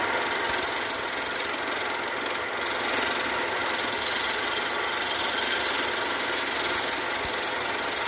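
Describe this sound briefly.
Wood lathe running while a hand-held turning chisel cuts a spinning wooden blank: a steady scraping hiss of the cut over the lathe motor's hum.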